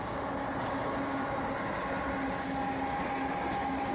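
Diesel-hauled freight train passing close by, led by Canadian Pacific and Kansas City Southern locomotives, with tank cars rolling along the rails. Steady noise of the train, with a constant hum under it.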